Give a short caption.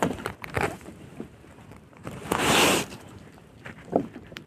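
Hands pulling a dead rohu fish out of a fine nylon gill net.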